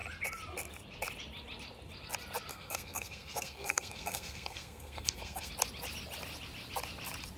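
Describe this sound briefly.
Chef's knife chopping and dicing an onion on a wooden cutting board.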